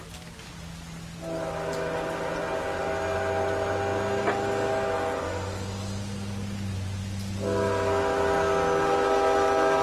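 CSX freight locomotive's air horn sounding several notes at once: one long blast of about six seconds, then a second long blast starting near the end. The low hum of the locomotive's diesel engine runs underneath.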